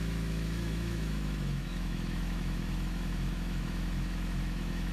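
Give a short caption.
2006 Suzuki GSX-R 750's inline-four engine, breathing through an Akrapovič slip-on exhaust, starting up and settling from a fast idle to idle.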